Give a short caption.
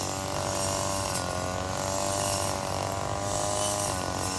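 Engine brush cutter idling low.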